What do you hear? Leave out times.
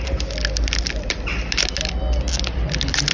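Foil Pokémon booster pack wrapper being torn and crinkled open by hand: an irregular run of sharp crackles and rustles.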